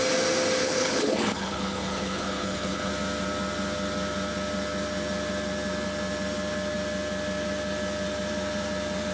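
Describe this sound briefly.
Abrasive blasting inside a blast cabinet: a steady blast of air and grit hissing against the steel shell of an M16 Stahlhelm, stripping its rust.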